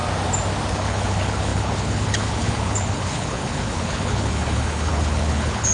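A low, steady rumble of distant traffic, with a few short, faint, high-pitched bird chirps.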